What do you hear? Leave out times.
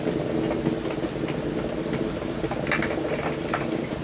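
Two Hexbug Nano v1 robot bugs buzzing and pattering on their vibrating rubber legs as they scuttle over a wooden board, with sharp clicks as they knock against the plastic Duplo brick walls.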